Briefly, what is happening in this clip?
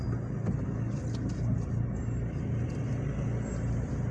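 A car's engine idling at a standstill, a steady low hum heard from inside the cabin, with traffic passing outside.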